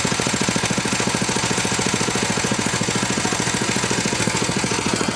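A small engine running steadily close by, with a fast, even chugging beat.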